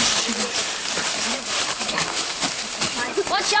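Rustling and footsteps in dry leaf litter, with a couple of sharp ticks a little past the middle. A boy's voice starts near the end.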